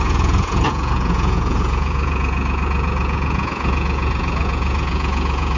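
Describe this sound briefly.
Farmtrac 45 tractor's diesel engine running steadily.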